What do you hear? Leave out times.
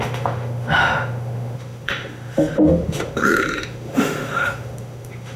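A woman burping several times after drinking water.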